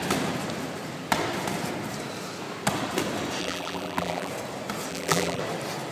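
A ball bouncing on a hard gym floor and being caught: several sharp thumps at uneven intervals of about a second.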